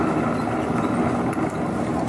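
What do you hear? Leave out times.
Carlton radial drill running on its 250-volt DC motor, the bit cutting through a metal adapter plate with a steady mechanical hum. The motor is arcing and running on low voltage.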